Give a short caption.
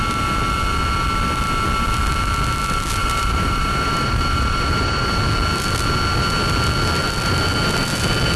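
Brushless electric motor and propeller of a Mini Talon FPV plane (SunnySky 1240kv motor, 8x6 prop) running in flight: a steady whine over a heavy rush of wind.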